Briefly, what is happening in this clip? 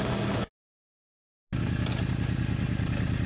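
A 2013 Yamaha R1's crossplane inline-four engine, heard from the rider's seat. It runs steadily at cruising speed.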